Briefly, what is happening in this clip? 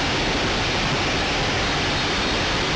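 Mount Washington Cog Railway coal-fired steam locomotive working, heard from inside the cab as a loud, steady wash of noise with no clear rhythm, pinned at full level on the microphone.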